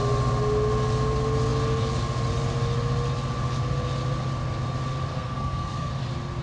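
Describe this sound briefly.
Diesel locomotive and bilevel passenger train pulling away from a station. A low engine hum is joined by a whine that rises in pitch as the train gathers speed, and the whole sound fades steadily as it recedes.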